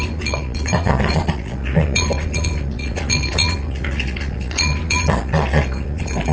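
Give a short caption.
Boston Terrier eating tuna, egg and kibble from a ceramic bowl: irregular snorting and snarfing through its short nose, wet chomping, and food clicking against the bowl.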